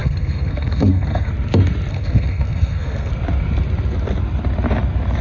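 Steady low rumble of a tanker truck's diesel engine idling, with wind buffeting the microphone in the snowstorm. Two short sharp knocks come about a half and one and a half seconds in.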